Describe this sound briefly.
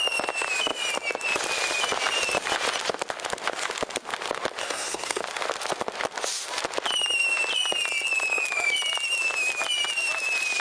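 Many fireworks and firecrackers banging and crackling in rapid, overlapping succession.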